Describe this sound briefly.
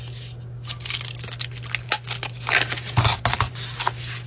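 A 3/16-inch hand hole punch clicking and snapping as it punches holes through paper and a clear plastic guide, mixed with rustling and small clicks as the sheets are handled.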